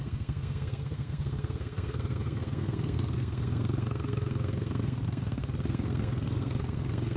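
Motorcycle engine running steadily while riding, with a dense, even pulsing and a slight rise in loudness about one and a half seconds in.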